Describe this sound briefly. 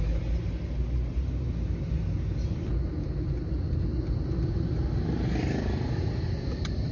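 Nissan March (Micra) hatchback driving in traffic: steady low engine and tyre rumble, with a couple of louder swells as other traffic passes.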